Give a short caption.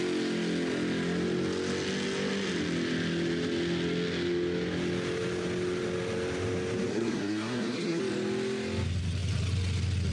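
Drag cars accelerating hard down the strip: a Chevrolet Nova's engine revs up through the gears, its pitch climbing and dropping at each shift.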